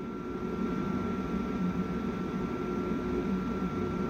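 Steady background hiss and low hum of the recording, with a faint, thin, steady whine above it. It grows slowly a little louder.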